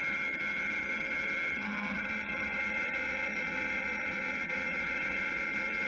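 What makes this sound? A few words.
motorcycle engine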